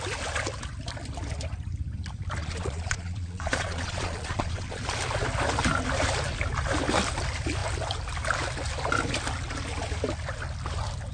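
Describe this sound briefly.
Shallow water splashing and trickling as a metal pot is dipped and handled in it, with many small irregular splashes.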